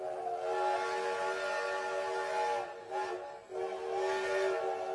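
Steam train whistle sounding a chord in two long blasts, the second starting about three and a half seconds in.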